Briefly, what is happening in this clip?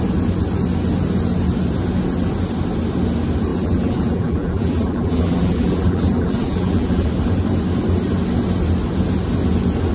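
Paint spray booth's ventilation running: a steady rush of air with a low fan hum that does not change.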